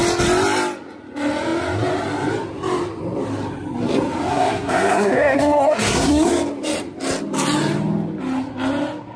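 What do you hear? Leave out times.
A Ford Mustang doing donuts: its engine revs up hard again and again while its tyres spin and squeal on the asphalt.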